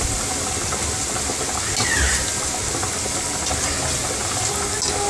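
Spinach pakoras deep-frying in hot oil in a metal kadhai, a steady sizzle, with a metal slotted skimmer clinking and scraping against the pan as the fritters are turned: sharp clinks about one and a half seconds in and again near the end.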